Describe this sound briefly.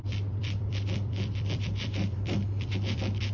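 Graphite pencil scratching across textured canvas in many short sketching strokes.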